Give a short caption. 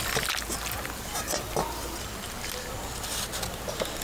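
Thick fish curry poured from a metal kadai into a steel bowl.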